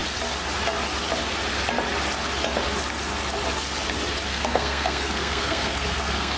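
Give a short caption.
Mutton liver pieces sizzling in hot oil and water in a metal pan, stirred with a wooden spatula: a steady frying hiss.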